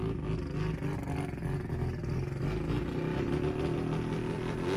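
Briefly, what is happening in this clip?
Van engine running, heard from inside the cab while driving.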